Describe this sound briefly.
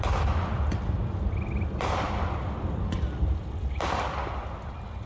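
Fireworks display.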